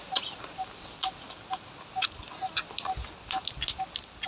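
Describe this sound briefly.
Field crab shell cracking and crunching as it is chewed and broken apart by hand, a series of sharp, irregular clicks and snaps.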